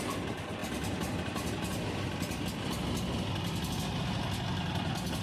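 A 186FA single-cylinder, air-cooled diesel engine running steadily.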